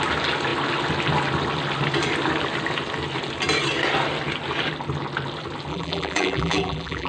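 Rui fish curry simmering and sizzling in an open pan, with two sharp clicks near the end as a spatula hits the pan.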